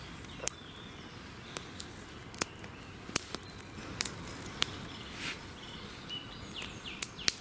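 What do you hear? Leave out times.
Wood fire crackling in a small twig stove.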